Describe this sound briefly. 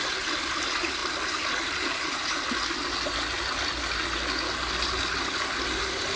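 Small shallow stream trickling steadily over stones and leaves.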